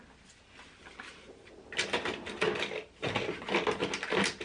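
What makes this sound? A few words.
drawer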